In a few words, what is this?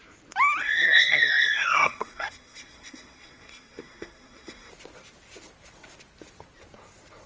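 puppy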